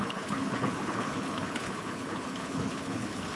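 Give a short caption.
Heavy rain falling steadily in a thunderstorm.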